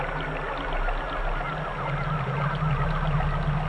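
Room tone: a steady low hum under faint background noise.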